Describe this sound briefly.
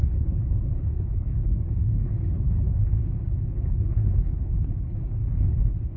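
Tyre road noise heard inside the cabin of a Hyundai Aura CNG fitted with Yokohama tyres, cruising at 80 km/h on a concrete highway: a steady low rumble.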